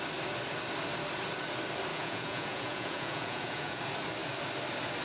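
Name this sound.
gas burner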